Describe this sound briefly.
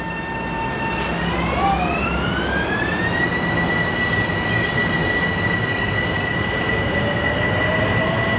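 Metro-North M7 electric multiple unit accelerating away.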